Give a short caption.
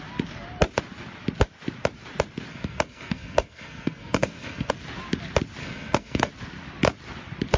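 Fireworks display.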